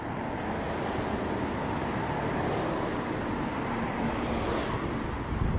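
Steady outdoor background noise of road traffic, with wind on the microphone.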